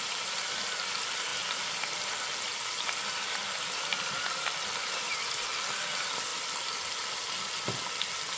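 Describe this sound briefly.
Pork tenderloins sizzling as they sear in hot oil in an enameled cast-iron Dutch oven, a steady sizzle that holds at an even level throughout.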